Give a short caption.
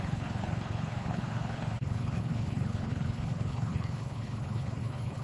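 An engine running steadily with a low, even hum.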